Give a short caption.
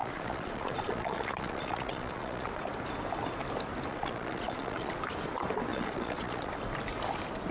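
Small waves of a calm sea lapping at the shoreline.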